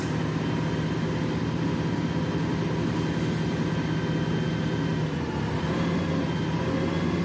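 Engine of a 1976 city bus running steadily, heard from inside the passenger cabin, with a slight rise in pitch about five seconds in.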